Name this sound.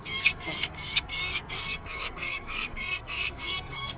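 falcon chick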